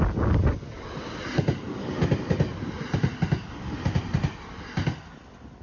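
JR West 225 series 5000-subseries four-car electric train running past over the level crossing, its wheels knocking over the rail joints in a quick irregular clatter. The knocks are loudest at first and thin out about five seconds in.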